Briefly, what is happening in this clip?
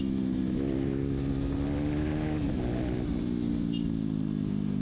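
KTM RC 390's single-cylinder engine being ridden hard, its pitch climbing under acceleration and dropping back at each gear change many times over.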